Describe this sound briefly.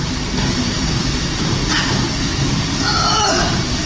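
A woman straining under effort as her arms tire holding dumbbells out at shoulder level.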